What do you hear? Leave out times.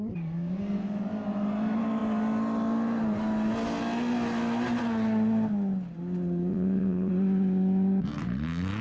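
Rally cars on a gravel special stage, one after another, engines revving hard at full throttle and falling away on lifts and gear changes. Loose gravel sprays from the tyres as they slide past.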